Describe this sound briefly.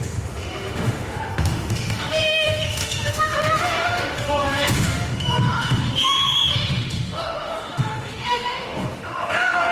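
Floorball play in an echoing sports hall: players' voices calling across the court over thuds of feet and ball on the floor.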